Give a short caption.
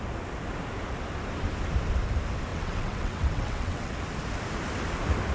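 Sea surf washing up the beach in a continuous hiss that swells and eases, with wind buffeting the microphone in low gusts.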